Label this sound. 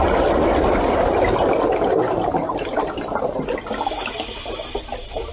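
water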